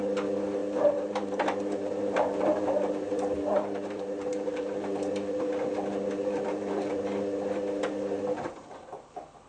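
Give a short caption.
Hoover Optima OPH714D washing machine in its main wash.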